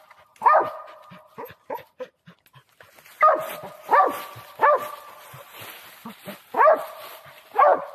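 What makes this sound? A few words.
dog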